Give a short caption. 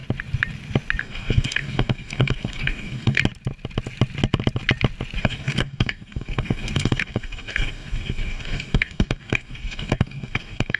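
Mountain bike ridden fast over a rough dirt trail: dense, irregular clicks and rattles as the bike jolts over bumps, over a steady rush of tyre and wind noise.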